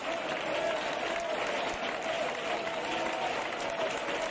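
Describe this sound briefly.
A crowd of people clapping and applauding continuously, with a faint wavering held tone underneath.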